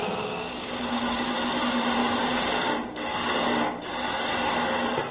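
Spindle gouge cutting into a spinning wooden bat blank on a wood lathe: a steady rasping hiss of shavings coming off over the lathe's even hum. The cut breaks off briefly twice, about two and a half and three and a half seconds in, and stops near the end.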